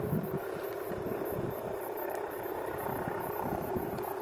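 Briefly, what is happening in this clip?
Distant helicopter running, a steady hum with an irregular low flutter from its rotor.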